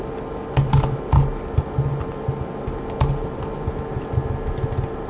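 Typing on a computer keyboard: scattered, irregular keystrokes with short pauses between them.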